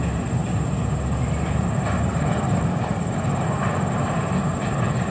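Low, steady rumble of a Jakarta–Bandung high-speed train running through the tunnel below, heard from the ground above the tunnel.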